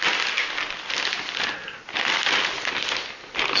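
Plastic poly mailer envelope crinkling and rustling as it is handled, a run of quick crackles with a brief lull about two seconds in.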